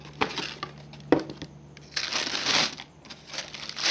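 Cardboard shoebox being handled and opened, with two sharp knocks in the first second and a half, then tissue paper crinkling in two longer bouts as the packing around the sandals is moved.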